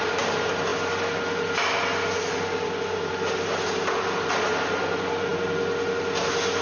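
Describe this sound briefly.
Cheese-dairy processing machinery running steadily with a constant whine and low hum, over the rush of cheese curds and whey pouring down a stainless steel chute into a cloth bag.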